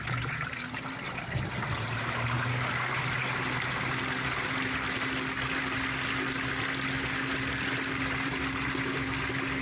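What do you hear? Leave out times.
2012 LG top-load washer spinning its basket of wet clothes, with water pouring and splashing in the tub over a steady motor hum.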